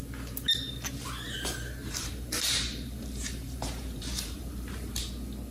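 Kitten mewing: a short, high cry about half a second in, then a longer one that rises in pitch and holds, and another short cry at the end. A brief breathy noise comes near the middle.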